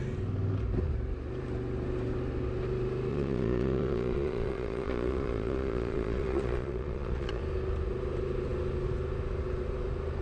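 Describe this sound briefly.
Motorcycle engine running as the bike is ridden along a rough, overgrown bush track, its pitch rising and falling with the throttle, with a few sharp clicks along the way.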